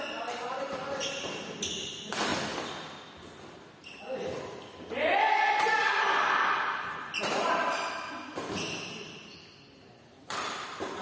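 Badminton doubles rally in a hall: sharp racket strikes on the shuttlecock at irregular intervals, mixed with players shouting, loudest around a jump smash about halfway through.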